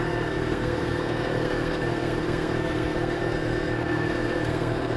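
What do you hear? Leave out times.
A motor-driven machine running steadily with an even, low pulse and a constant pitch that does not change. A few faint metal clicks from hand tools can be heard over it.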